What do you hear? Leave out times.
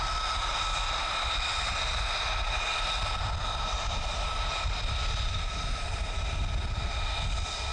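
F-35A Lightning II's single turbofan jet engine running at low taxi power, a steady high whine made of several even tones.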